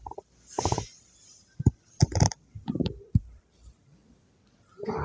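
Mostly quiet room with a few faint, short clicks and soft breathy noises in the first half, then near silence, then a man's voice starts near the end with 'Oh'.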